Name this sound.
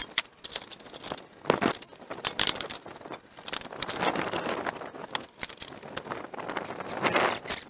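hum and clicks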